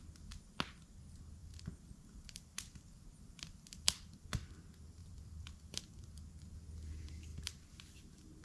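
Wood campfire crackling, with irregular sharp pops over a low steady rumble; the loudest pops come a little after the middle.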